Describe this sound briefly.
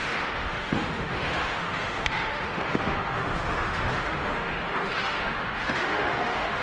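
Game play on an ice rink: a steady scraping hiss of skates on the ice with frequent sharp knocks of sticks and puck, and voices calling out.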